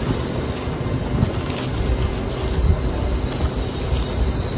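Railway station platform ambience: a steady high-pitched whine over a low, uneven rumble.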